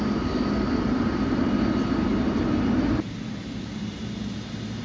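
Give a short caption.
Jet aircraft engine noise on an airport apron: a steady rumble with a faint high whine.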